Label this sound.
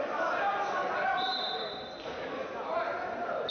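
whistle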